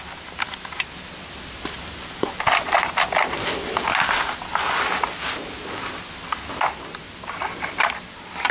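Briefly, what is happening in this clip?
Plastic clicks and short rattles of a hand-operated LEGO candy machine as its brick mechanism is worked and M&M's drop out of the chute. The clicks come irregularly throughout, with a few longer rattles.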